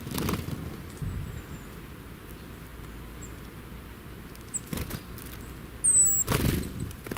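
Small woodland birds, a Eurasian nuthatch and a blue tit, landing and hopping close by, making several short rustling scuffles in dry leaves, the loudest near the end. A brief thin high call comes just before the loudest scuffle.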